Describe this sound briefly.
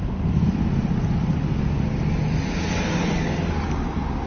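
Road traffic: cars driving past one after another over a steady low rumble, each pass swelling and fading.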